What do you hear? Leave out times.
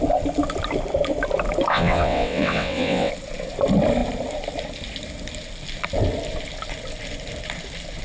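Underwater water noise through a camera's waterproof housing.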